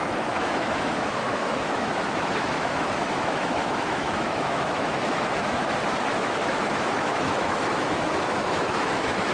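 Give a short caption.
Mountain stream rushing over boulders in small rapids: a steady, loud rush of white water.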